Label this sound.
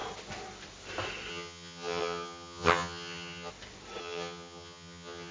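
knocks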